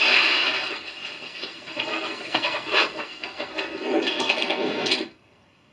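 Storm footage audio through computer speakers: a loud, rough rush of wind and surging water with irregular gusts. It cuts off suddenly about five seconds in.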